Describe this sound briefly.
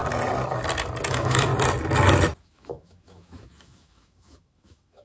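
Dry cereal poured from a crinkling foil bag into a wooden bowl.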